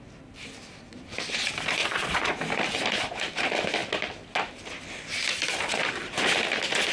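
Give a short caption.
A stack of loose paper sheets being handled and leafed through, rustling and crinkling in irregular bursts.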